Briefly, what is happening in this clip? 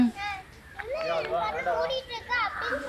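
Children's voices talking and calling out, high-pitched and rising and falling.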